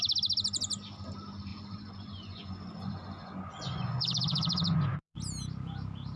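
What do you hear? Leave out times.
Cinereous tit (gelatik batu) singing.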